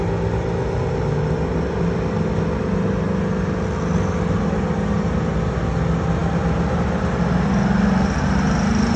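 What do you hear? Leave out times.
Berliet mining dump truck's diesel engine running as the truck is driven.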